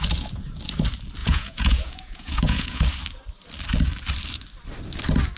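A heavy stone rocked and rolled over a flat stone slab, crushing wild pistachios: a rough grinding scrape with sharp cracks every second or so.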